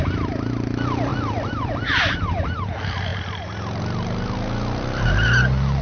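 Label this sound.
siren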